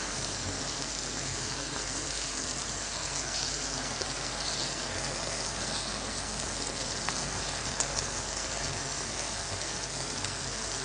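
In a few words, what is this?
simmering food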